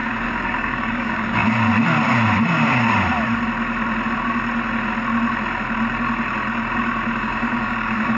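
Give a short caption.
Suzuki sportbike engine idling at a standstill, with throttle blips whose pitch rises and falls.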